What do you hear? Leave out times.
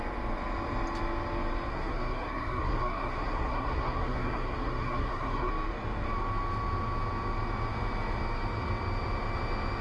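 Spec E36 BMW race car's engine running hard at high revs on track.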